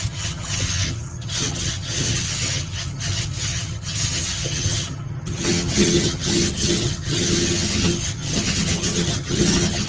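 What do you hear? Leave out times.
Small paint roller rolling paint onto a cabinet panel in repeated back-and-forth strokes, a sticky rasping rub that swells and fades with each pass.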